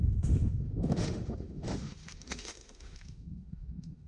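Footsteps crunching through dry grass and brick debris, several crackly steps in the first half, over a low rumble on the microphone that fades about halfway through.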